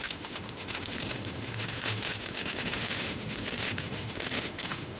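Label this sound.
plastic bag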